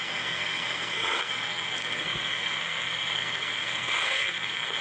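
Ghost box (spirit box) radio sweeping through stations: a steady loud hiss of static broken by brief voice-like snatches about a second in and again about four seconds in. The investigators caption these snatches as spirit voices saying "let her go" and "Brian?".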